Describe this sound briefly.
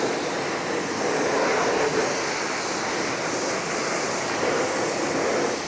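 Self-service car-wash pressure-washer lance spraying a jet of water over a car's body: a steady hissing spatter that swells a little and eases as the spray moves across the panels.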